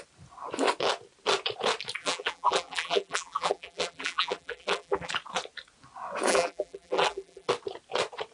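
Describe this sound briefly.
Close-miked chewing of spicy ramyun noodles, full of rapid wet clicks and crisp crunchy bites.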